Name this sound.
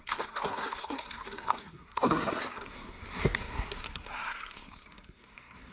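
fish splashing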